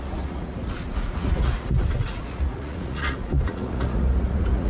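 Wind buffeting the microphone over breaking surf, a steady rumble, with two sharp low thumps about two seconds and three and a half seconds in.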